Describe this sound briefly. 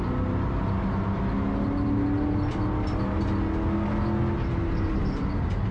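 Race car engine heard from inside the cabin under hard driving, its pitch climbing and dropping back again and again as it goes through the gears.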